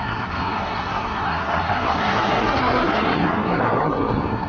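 Norfolk Southern SD70ACe diesel-electric locomotive running as it rolls away light engine, a low engine rumble under a rushing noise that swells to its loudest about three seconds in and then falls away.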